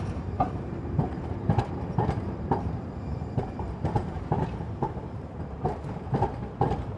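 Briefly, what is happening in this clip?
San Diego Trolley light rail train passing close by.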